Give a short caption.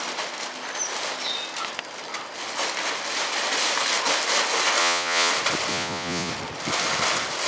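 Five-week-old Belgian Tervuren puppies playing on paving stones: patter and scratching of many small paws, with rustling and a few knocks as they scramble around a fabric play tunnel and a wooden box.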